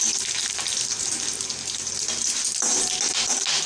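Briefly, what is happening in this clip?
Red chillies, dal, spices and curry leaves sizzling in a little hot oil in a stainless steel kadai. A slotted steel turner scrapes and clinks against the pan as they are stirred.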